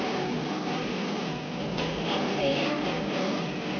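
Low, steady studio background murmur with faint voices, with no single distinct sound standing out.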